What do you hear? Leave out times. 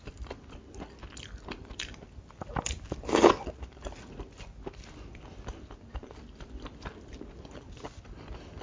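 Close-miked eating sounds of a person eating rice and curry by hand: chewing, small wet clicks and crunches, and fingers mixing rice on a banana leaf.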